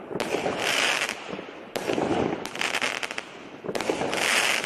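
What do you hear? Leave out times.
Consumer firework barrage cakes (8-shot cakes) firing: sharp reports in rapid, uneven succession, each one trailing off.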